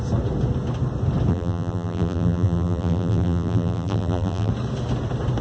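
AREX 1000 series (Hyundai Rotem) electric train heard from inside the passenger cabin while travelling: a steady low rumble.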